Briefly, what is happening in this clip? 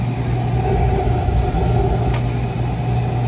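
Beckett oil burner firing waste oil: a steady, loud roar of the burner's blower and flame over a constant low hum.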